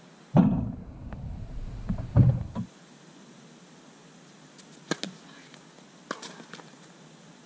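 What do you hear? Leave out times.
Tennis rally: scattered sharp pops of racket strings striking the ball and the ball bouncing on a hard court.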